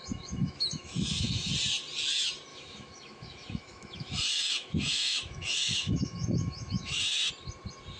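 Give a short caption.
Birds chirping in quick repeated trills over a steady faint high tone.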